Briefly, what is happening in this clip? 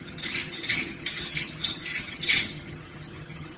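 Light metallic clinks and taps of a chrome basin faucet and its braided steel hoses being handled.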